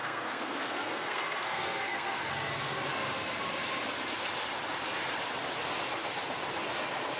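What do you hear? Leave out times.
CSX diesel freight locomotives approaching and sounding the horn in the grade-crossing pattern: long, long, short, long.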